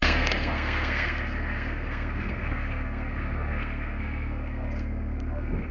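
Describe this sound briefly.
Steady low rumble of vehicle noise with a constant hum, and faint voices in the background.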